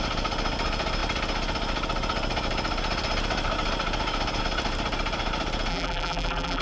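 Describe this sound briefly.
Horizontal quarry rock drill on a feed rail, its percussive hammer drilling steadily into stone: a continuous rapid hammering rattle at an even level.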